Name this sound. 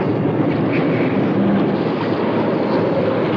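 noise music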